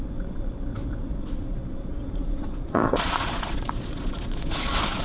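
Spicy whelk salad (golbaengi muchim) being mixed in a stainless steel bowl: wet rustling and squishing of the sauced vegetables. There is a single sharp knock against the bowl about two and a half seconds in. The mixing is faint at first and grows louder after the knock.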